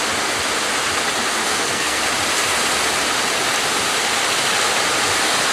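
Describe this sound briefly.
Heavy surf breaking and churning, a steady loud rush of water noise.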